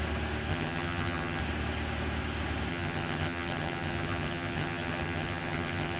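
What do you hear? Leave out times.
Genie S-85 telescopic boom lift's engine running at a steady speed while the boom is being operated.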